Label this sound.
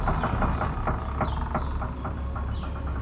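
blast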